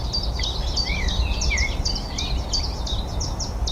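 Small birds singing: a quick run of high, sharp chirps, about four a second, with a few lower warbled notes about a second in.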